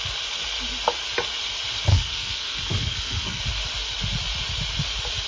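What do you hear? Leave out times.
Sliced onions and red and green bell peppers sizzling in hot oil in a pan, stirred with a wooden spoon that knocks and scrapes against the pan.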